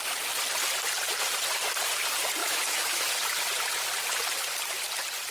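Small forest waterfall cascading over rocks: a steady rush of water, fading out near the end.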